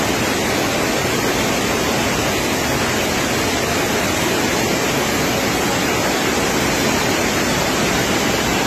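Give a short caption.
Floodwater rushing across a railway station and pouring over the platform edge onto the tracks, a steady, unbroken rush of water.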